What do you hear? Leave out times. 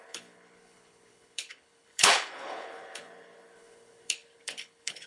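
Sharp cracks of a 6400 V, 70 µF capacitor bank discharging into components on a CRT monitor circuit board.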